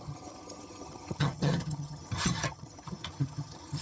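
A few loud knocks and clatters come in the middle over a steady low hiss. Near the end, eggs frying in lard in a frying pan start sizzling loudly as they are stirred.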